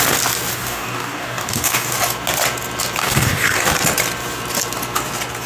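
Aluminium foil crinkling in short, scattered crackles as it is peeled open and handled, with one dull low bump about three seconds in.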